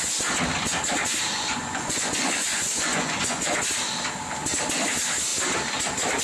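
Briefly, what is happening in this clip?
GGS 110A plastic ampoule filling and sealing machine running.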